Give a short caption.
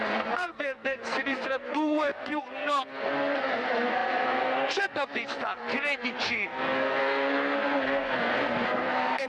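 Peugeot 106 A5 rally car's engine at racing revs, heard from inside the cabin, its pitch rising and dropping as the car accelerates and slows for a bend.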